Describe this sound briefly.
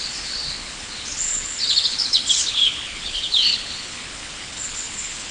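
Birds chirping: many short, high calls one after another over a soft background hiss.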